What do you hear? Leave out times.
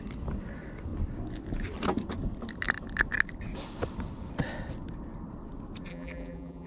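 Fishing pliers clicking and scraping on a lead jighead as it is worked out of a flounder's mouth, in short irregular clicks.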